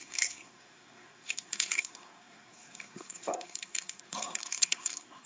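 A cat biting and chewing a paper-wrapped sugar candy held in a hand. The wrapper makes irregular crisp crackling and crunching in four short bursts.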